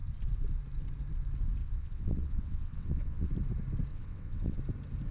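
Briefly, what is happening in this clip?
Wind buffeting the microphone of a camera moving along the road with a bicycle, a loud, steady low rumble.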